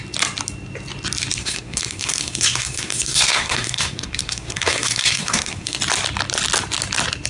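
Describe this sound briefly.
Foil booster pack wrapper of trading cards crinkling and tearing as it is opened by hand, in irregular bursts of crackling.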